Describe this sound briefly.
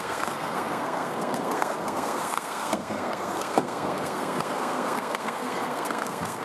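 Ice hockey skates scraping and carving on rink ice.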